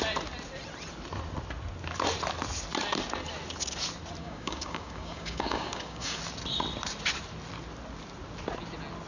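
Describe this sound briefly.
Tennis rally on a hard court: a series of sharp pops from the ball being struck by rackets and bouncing, along with players' footsteps.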